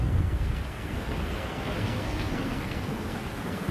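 Steady rain falling, an even rushing that starts suddenly and holds without a break.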